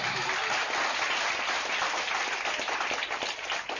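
Audience applauding loudly: many people clapping at once in a dense, continuous patter.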